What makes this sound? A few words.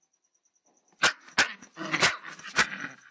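dog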